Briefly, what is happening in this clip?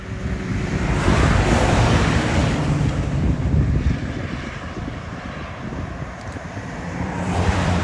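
Small diesel switcher locomotive running with a steady low engine hum as it approaches slowly.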